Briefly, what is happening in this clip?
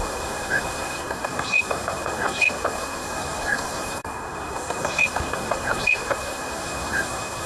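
Eurasian teal giving short, high whistled calls, often in quick runs of two to five with gaps between.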